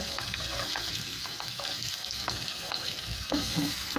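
Chopped red onion sizzling in hot oil in a nonstick wok while a spatula stirs it, with scattered sharp ticks and pops over a steady hiss.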